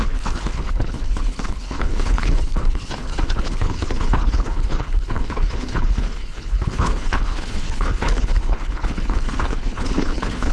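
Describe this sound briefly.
Privateer 161 enduro mountain bike descending a wet, rough trail at speed: a constant rushing rumble of wind over the microphone under a dense run of tyre noise and clattering knocks as the bike hits rocks and roots.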